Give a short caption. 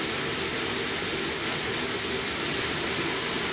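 Automatic cone-winding machine (link coner) running in a textile mill: a loud, steady, even mechanical whir from many winding heads, with a few faint clicks.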